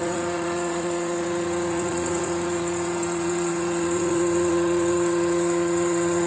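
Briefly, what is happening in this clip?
Hydraulic press's power unit running: a steady mechanical whine from the electric motor and hydraulic pump.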